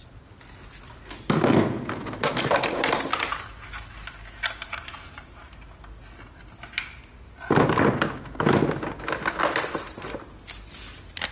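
A Ryobi 12V cordless drill and its plastic case being handled, in two bouts of clattering and rustling, about a second in and again about seven seconds in, with a couple of sharp clicks near the end. The drill's motor is not running.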